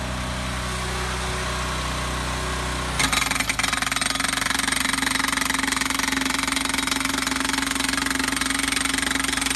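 Engine of a hydraulic power unit running steadily. About three seconds in, a Rhino HPD-60 hydraulic post driver starts hammering rapidly as it drives a blunt 2" x 3" wood post into dirt.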